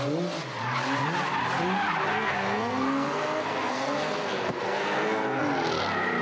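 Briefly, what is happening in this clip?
A car doing donuts: its engine revving up and down again and again while the tyres squeal and skid on the pavement.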